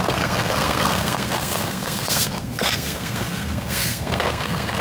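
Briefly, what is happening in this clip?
Hands squeezing and crumbling packed white powder in a plastic tub.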